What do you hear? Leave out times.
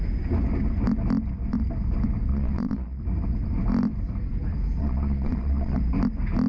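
Streetcar rolling through a track intersection.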